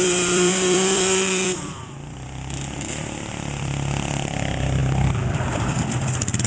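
Small single-cylinder engines: a dirt bike's engine runs at a steady high speed for about two seconds and cuts off suddenly, then the Briggs & Stratton engine of a bathtub go-kart, with the dirt bike, comes in lower and grows louder as they drive up close.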